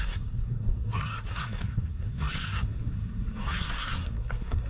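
Wind rumbling on the microphone while a baitcasting reel is cranked to bring in a hooked bass. Short higher-pitched sounds come about once a second over the rumble.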